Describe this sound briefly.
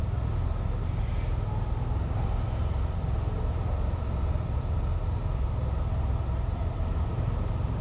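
Steady low engine rumble on a ferry's enclosed vehicle deck, from motorcycles idling and moving at walking pace.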